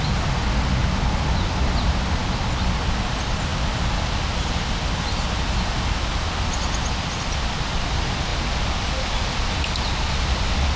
brittle pier, Melje, river Drava areas, Maribor - still water
feet, trying to stay in deeply cold water, strong traffic noise all around, birds, kingfisher among others, southwesterly winds through tree crowns